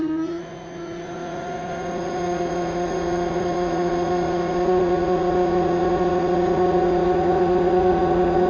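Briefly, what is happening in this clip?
Brushless electric motor and pusher propeller of a Bixler 3 RC foam plane running at high throttle in flight: a steady whine with a rushing noise beneath.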